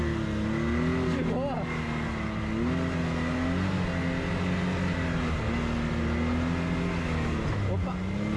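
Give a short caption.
Can-Am Maverick X3's turbocharged three-cylinder engine heard from the driver's seat, its speed rising and falling continually as the side-by-side is driven slowly along a muddy trail. A steady high whine runs along with it.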